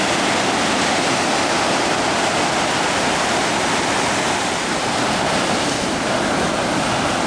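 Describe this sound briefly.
Ocean surf: small waves breaking and washing up a sandy beach in a continuous rush.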